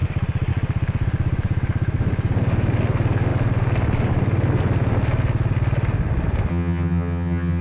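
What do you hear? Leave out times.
Motorcycle engine running steadily while riding along a dirt trail, with rough crackling and crunching from the tyres and bumps over the dirt surface.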